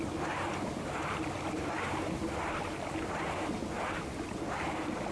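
Water swishing along a kayak's hull in a steady rhythm, about three swishes every two seconds, with wind on the microphone. There is a single sharp click near the end.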